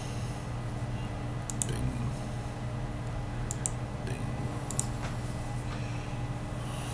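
Sharp clicks at a computer, several in quick pairs, over a steady low hum.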